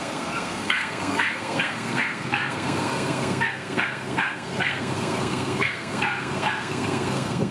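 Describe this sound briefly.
A dog barking repeatedly in short bursts of several barks at a time, over the steady running of a lorry engine.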